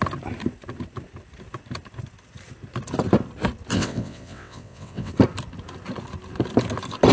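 Scattered light clicks and taps of hands handling a small circuit board with its wires and plastic terminal block, setting it down on a wooden table, with a louder clatter near the end.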